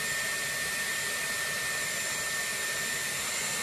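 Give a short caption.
Dyson Airwrap running with a 30 mm curling barrel, hair wrapped round it: a steady rush of air with a thin, high motor whine.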